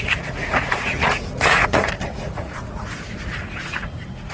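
Paper pages of a notebook being turned and leafed through: a series of short rustles and swishes, the loudest about two seconds in and another just before the end.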